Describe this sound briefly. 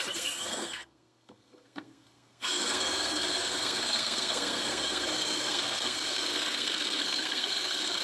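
Ridgid cordless drill with a long twist bit boring through metal, run in three long bursts with a steady high whine. Each burst ends with the motor's pitch sliding as it winds down.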